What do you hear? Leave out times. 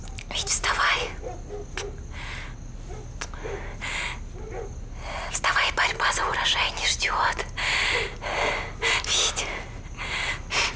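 A woman whispering close up in soft, breathy phrases.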